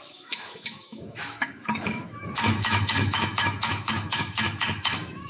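A rapid run of sharp clicks or taps, about five a second, lasting nearly three seconds midway, with a few single clicks before it. A low hum and faint voices sit underneath.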